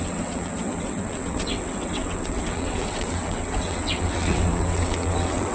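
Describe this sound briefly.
Outdoor insect chorus: a steady high-pitched trill like crickets or cicadas, with scattered short chirps over it.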